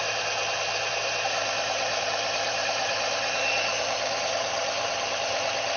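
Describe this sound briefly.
Small electric oil suction pump running steadily with a constant whine, drawing mostly air instead of oil because its leaking hoses can't hold a vacuum.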